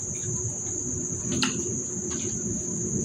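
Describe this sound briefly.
Night insects trilling steadily at one high pitch, with a few soft clicks of hands and food against plates.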